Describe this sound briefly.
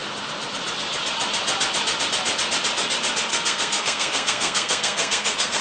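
Stationary steam engine driving a sawmill, running with steam hissing out in quick even puffs.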